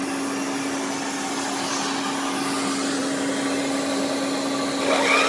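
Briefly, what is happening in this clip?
1962 Electrolux Model C-A commercial canister vacuum running steadily, drawing air through its turbine-driven power nozzle. The owner says it sounds and runs beautifully.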